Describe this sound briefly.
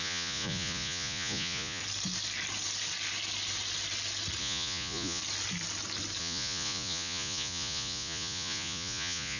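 Butter sizzling as it melts in a hot nonstick frying pan.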